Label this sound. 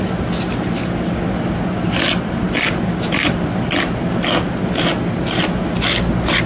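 sandpaper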